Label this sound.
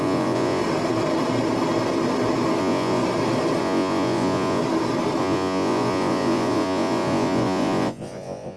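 workshop noise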